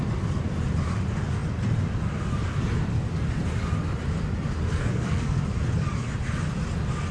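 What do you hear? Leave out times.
Double-stack intermodal freight train's well cars rolling past, a steady low noise of steel wheels on rail and car clatter.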